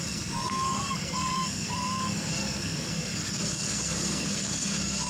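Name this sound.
vehicle engine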